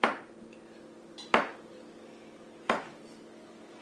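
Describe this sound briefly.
A kitchen knife slicing through a log of chilled cookie dough.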